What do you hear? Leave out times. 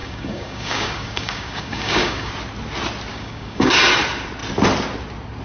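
A heavy winch bumper being handled and offered up to the front of a Land Rover Defender: rustling of its plastic wrap, footsteps, and a few knocks.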